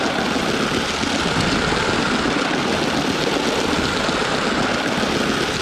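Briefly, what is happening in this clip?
Motorized toy brick train running on plastic track: its electric motor whirring and wheels rattling over the track joints in a continuous noisy clatter. The sound shifts abruptly in level and tone a few times.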